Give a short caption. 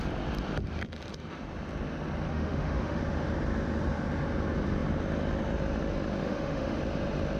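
A chainsaw revs up and down.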